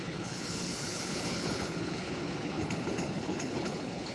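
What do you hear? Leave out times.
MBTA Blue Line 700 Series subway train pulling away.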